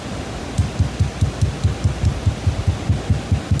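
Sponge finger dauber tapping lightly through a vellum doily mask onto cardstock, a steady run of soft low thumps about five a second, starting about a second in.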